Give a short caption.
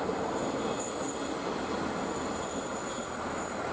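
KiHa 40-series diesel railcar pulling into the station and braking: steady engine and rail running noise.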